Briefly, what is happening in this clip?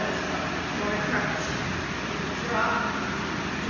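A person's voice, indistinct, with pauses, over a steady low hum.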